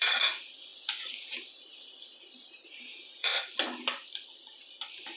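A steel spoon clinking against a white ceramic bowl as cocoa-sugar powder is spooned into melted butter and stirred. There are two sharp clinks, one just after the start and one about three seconds in, followed by lighter taps, over a faint steady hiss.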